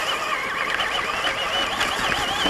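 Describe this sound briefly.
Traxxas Stampede RC monster truck driving over grass, heard close up from on board: a high motor and gear whine that rises and falls with the throttle, with knocks and thumps as the truck bounces over the ground.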